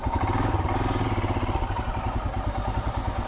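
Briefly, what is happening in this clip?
Motorcycle engine running at low revs with a steady, rapid low pulsing as the bike is ridden at walking pace and manoeuvred to park.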